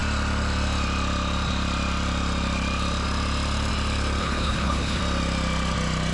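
Small petrol engine running steadily at an even speed, with no change in pitch or level.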